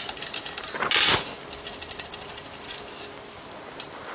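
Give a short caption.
Steel Allen key and 13 mm wrench clicking and clinking on the nuts and screws of a pump case as they are undone, with small metal parts being handled. Three louder metallic knocks stand out among the ticks.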